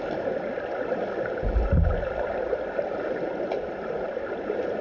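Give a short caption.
Underwater pool ambience picked up by a submerged camera: a steady muffled rushing noise with scattered sharp clicks and knocks.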